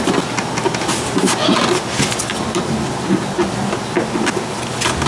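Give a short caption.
Hands rubbing over and pressing on the vinyl skin of an R33 Skyline GT-R dashboard, pushing its misaligned passenger airbag lid back into position: scattered soft rubs, taps and small clicks over a steady low hum.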